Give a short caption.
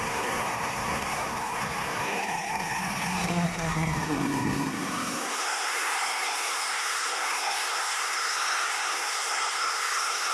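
Onboard sound of a J-GP2 600 cc four-stroke racing motorcycle engine at race pace. The engine note first falls as the bike slows.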